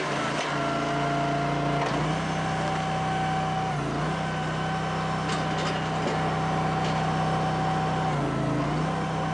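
Gasoline engine of a Honda-powered commercial log splitter running steadily. Its pitch dips briefly a few times as the hydraulic pump loads it while the ram splits logs. A few sharp cracks of wood splitting come around the middle.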